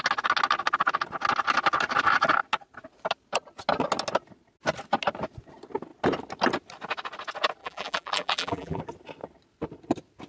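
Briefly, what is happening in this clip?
Irregular clattering, clicking and knocking of tools and metal parts while an air conditioner is taken apart.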